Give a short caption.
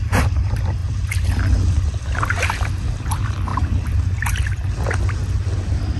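A gray wolf's paws splashing and tapping in shallow water lying on lake ice, a run of small, irregular splashes and clicks.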